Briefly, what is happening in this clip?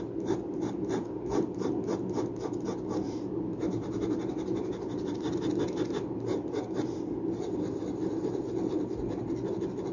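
Glass dip pen nib scratching faintly across paper in quick, repeated short strokes as it writes letters and hatching, with brief pauses between bursts of strokes.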